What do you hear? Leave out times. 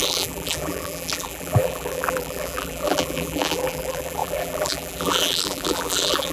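A person chewing mouthfuls of chicken curry and rice eaten by hand.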